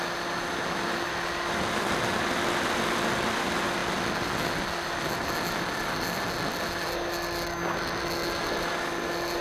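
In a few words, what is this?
RC plane motor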